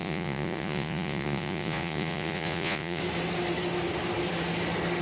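Glass sorting machine running with a steady hum and hiss, with a few sharp clicks scattered through.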